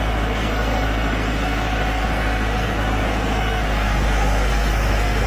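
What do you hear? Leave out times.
Massey Ferguson 385 tractor's four-cylinder diesel engine running steadily under load, pulling a rotavator through the soil.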